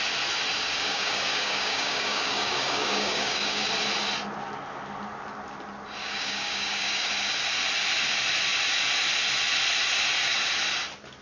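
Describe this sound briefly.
Air hissing through a thin tube into a plastic carrier bag as it is inflated.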